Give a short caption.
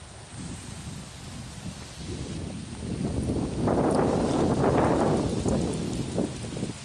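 Wind gusting with rustling leaves.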